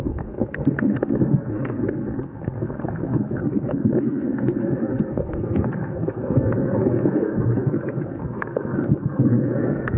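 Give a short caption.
Steady muffled rumbling and sloshing of water against a camera's waterproof housing during a snorkel, with many small crackles.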